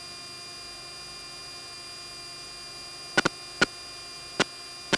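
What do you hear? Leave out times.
Steady electrical hum with a thin high whine on the Tornado GR4's cockpit intercom recording, with no engine noise heard.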